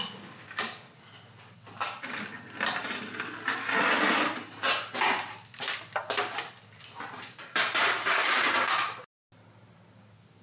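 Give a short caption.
Thin stainless steel heat-treat foil being folded and crimped around a steel knife blank, a steady crinkling rustle with fine clicks. After a short break, a run of louder metallic scrapes and knocks follows.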